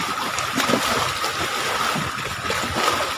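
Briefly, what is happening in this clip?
Seawater splashing and lapping against a rocky shore, with a steady hiss and a faint, steady high tone under it.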